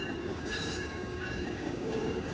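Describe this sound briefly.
Amtrak San Joaquins passenger train of bilevel coaches rolling slowly past as it pulls into the station: a steady rumble of steel wheels on rail, with a few brief high squeals from the wheels.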